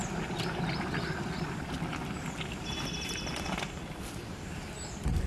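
Birds chirping over a low outdoor background, with scattered light knocks. Near the end come a few heavy thumps as a large metal cooking pot is handled and set down.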